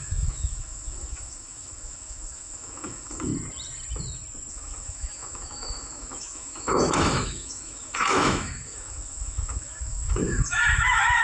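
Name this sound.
rooster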